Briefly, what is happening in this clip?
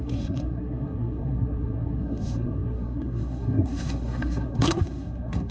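Car engine and cabin hum, heard from inside the car as it creeps forward at low speed: a steady low drone. A few brief clicks are scattered through it.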